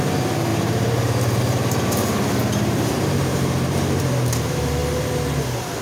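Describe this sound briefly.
Cummins ISL 8.9-litre diesel and Allison automatic transmission of a 2007 New Flyer D40LF transit bus, heard from inside the bus as it drives. The engine's pitch climbs slowly and changes in steps several times.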